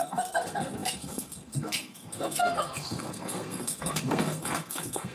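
Doberman whimpering with excitement in a few short, high whines, amid quick thumps and scuffs as she runs about.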